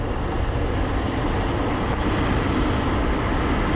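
Steady wind buffeting on the microphone mixed with a motorbike's running engine while riding along at speed.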